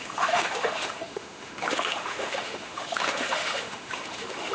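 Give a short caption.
A person wading through shallow lake water.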